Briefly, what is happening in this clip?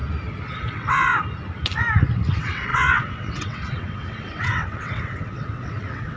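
Crows cawing outdoors in a string of short, harsh caws.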